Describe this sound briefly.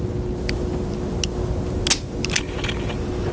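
Double-action revolver dry-fired on an empty chamber: a few sharp metallic clicks of the trigger pull and the falling hammer.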